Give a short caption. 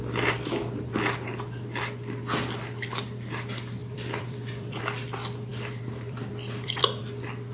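A man chewing a tough, chewy piece of canned fried mackerel.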